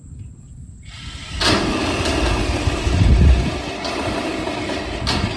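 Cordless drill running, driving screws through corrugated metal roofing sheet, with a few sharp clicks.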